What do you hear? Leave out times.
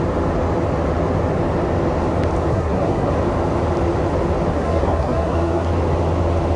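Steady running noise heard from inside a rubber-tyred Montreal Metro Azur car moving through the tunnel.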